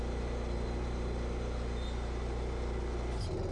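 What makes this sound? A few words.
lawn mower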